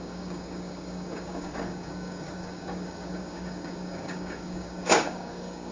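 A steady low hum with one sharp click about five seconds in.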